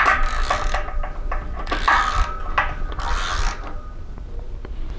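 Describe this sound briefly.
Ratcheting torque wrench tightening the rear main bearing cap nuts of a Jaguar 5.3 L V-12 block, in about seven short runs of rapid ratchet clicks. The nuts are drawn down in turn from side to side to squeeze and size the rear main seal.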